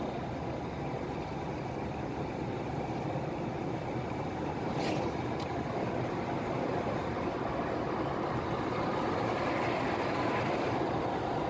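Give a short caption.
Car driving at highway speed.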